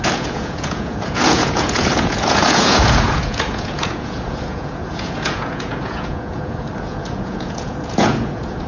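Clear plastic bag crinkling and rustling as a wrapped surgical pack is slid out of it and the bag is pulled away, loudest about two and a half seconds in. Softer rustling and small clicks of the blue nonwoven wrap follow as it is handled, with a brief louder rustle near the end.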